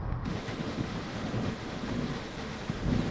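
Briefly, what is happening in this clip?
Recorded close thunderstorm.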